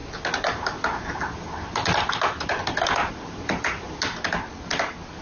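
Typing on a computer keyboard: irregular key clicks, with quick flurries of keystrokes about two and three seconds in.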